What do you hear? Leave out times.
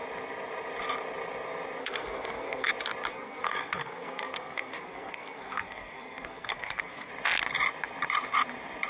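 A crab clicking and scraping its legs and claws against the crab trap's frame and the camera housing, in irregular bursts of sharp ticks, over a steady underwater hum and hiss.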